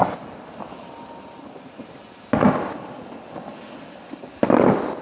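Aerial firework shells bursting: two sharp booms, about two and a half seconds in and near the end, each trailing off in a rumble, the second one longer and deeper, with the fading tail of an earlier boom at the start.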